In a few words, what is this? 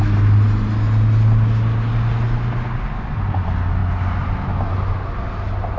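jet airliner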